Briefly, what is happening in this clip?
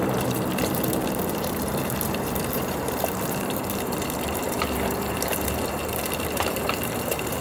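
Electric hotpot-and-grill cooker: broth boiling and bubbling in one pan while meat sizzles on the grill plate.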